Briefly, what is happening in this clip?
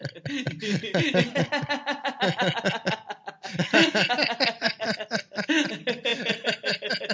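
Two men laughing deliberately in a laughter yoga 'gear shift' exercise, a fast run of 'ha-ha' pulses that steps up through the gears, louder and more enthusiastic with each.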